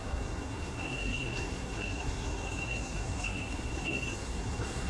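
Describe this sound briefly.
A few faint clicks of an iPod Classic 4th gen's case being worked open, its plastic clips letting go as the back is pried away from the front shell. Under them runs a faint high-pitched tone in short repeated notes.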